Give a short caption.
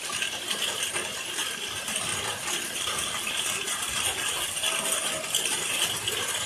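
Rain falling steadily on wet ground and puddles, a dense, continuous spray of small drop impacts.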